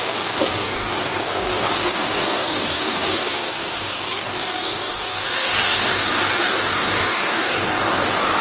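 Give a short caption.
Shark vacuum cleaner running at full suction with its under-appliance wand drawing air along the floor.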